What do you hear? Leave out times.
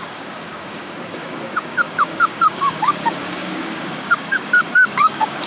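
Month-old puppy whimpering: quick runs of short, high, falling whines and yips.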